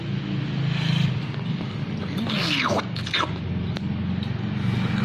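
Steady low engine hum of road traffic, with a few quick whistle-like glides falling in pitch about two and a half seconds in.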